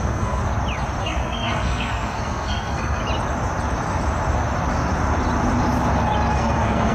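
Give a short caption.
Outdoor wind rumbling on the microphone.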